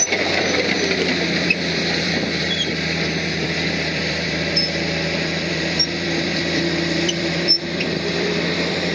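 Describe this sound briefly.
Heavy earthmoving machinery working: a large diesel engine running under load amid a continuous metallic rattle.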